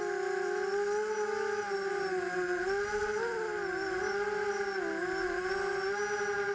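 Vortex FPV racing quadcopter's brushless motors and propellers whining, heard from its onboard camera. The whine's pitch wavers up and down with the throttle, dipping and rising a few times.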